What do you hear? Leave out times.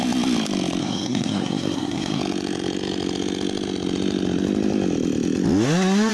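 Husqvarna 562XP two-stroke chainsaw cutting a fallen tree trunk.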